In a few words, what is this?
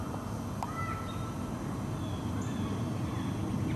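birds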